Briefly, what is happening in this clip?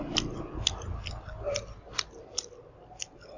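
Chewing grilled pork intestines with the mouth full: a steady run of many sharp, wet mouth clicks and smacks over soft chewing.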